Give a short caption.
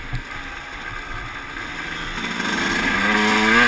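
Yamaha YZ125's 125 cc two-stroke single-cylinder engine ridden on a dirt track.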